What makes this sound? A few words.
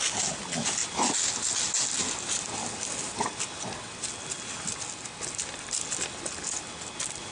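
dog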